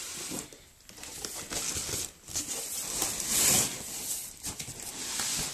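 Cardboard box of a mixer grinder being handled and opened: irregular rustling, scraping and crinkling of cardboard and packing, loudest about three and a half seconds in.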